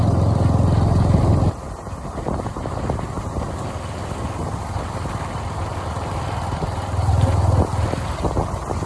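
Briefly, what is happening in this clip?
Sport motorcycle engine running at low speed, a steady low drone.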